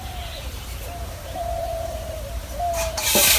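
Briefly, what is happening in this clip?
A dove cooing over and over: a string of long, slightly falling notes, one after another.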